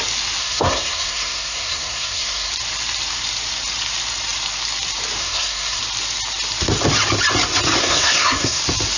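Sliced beef steak topped with melting cheddar sizzling steadily in a frying pan on the hob. A single knock comes about a second in, and from about seven seconds metal tongs clatter and scrape against the pan.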